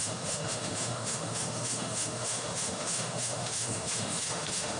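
Short straw hand broom sweeping a packed dirt yard, a rhythmic swish-swish of about three strokes a second as the bristles scrape dust across the ground.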